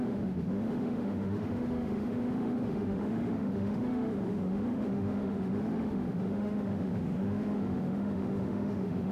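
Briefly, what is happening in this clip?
Porsche 997 GT3 race car's flat-six engine idling during warm-up, the idle wavering slightly up and down.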